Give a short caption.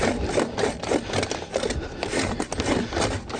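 Hand-turned 12-inch post hole reamer scraping through soil as it is twisted down the hole: a quick, steady run of rasping scrapes.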